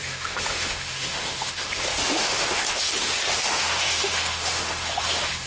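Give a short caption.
Light trickling and small splashes of shallow water at the shoreline.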